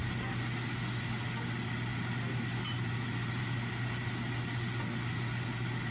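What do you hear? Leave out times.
Steady low hum with a thin high whine, from a range hood fan running over the stove, on top of the hiss of shrimp frying in a pan. Small clicks of a utensil against the pan come now and then.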